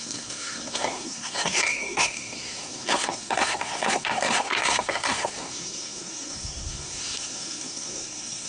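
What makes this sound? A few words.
dishes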